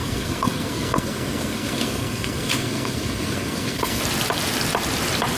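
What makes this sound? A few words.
taps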